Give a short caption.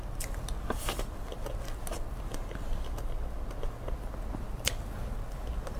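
Close-miked eating of a soft whipped-cream cake: wet chewing and mouth sounds with scattered small sharp clicks at irregular intervals.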